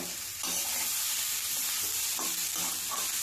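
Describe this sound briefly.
Onions, tomato wedges and whole spices sizzling in hot oil in a metal kadai while a metal spatula stirs them.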